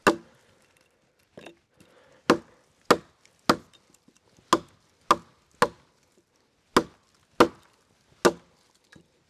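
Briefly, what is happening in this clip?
Beavercraft AX1 hatchet chopping into a fallen log.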